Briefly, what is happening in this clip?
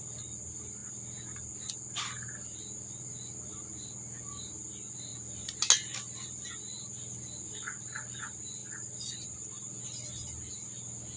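Crickets chirring in one steady, high-pitched drone, with a few short clicks and rustles from the bonsai's branches being handled.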